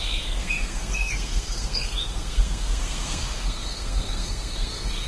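Small birds singing and chirping: short whistled notes and quick chirps, with a run of short repeated high notes in the second half, over a steady low rumble.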